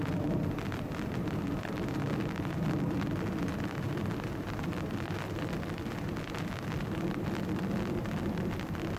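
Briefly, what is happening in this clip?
Steady low rumble of a ship's engine, with light scattered crackling over it.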